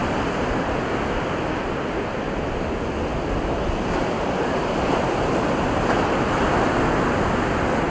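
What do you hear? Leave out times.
Surf on a sandy beach, a steady rushing wash of waves.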